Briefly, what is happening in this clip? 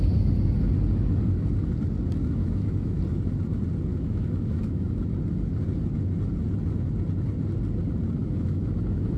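Jet airliner cabin noise while taxiing: a steady low rumble of the engines and the rolling aircraft.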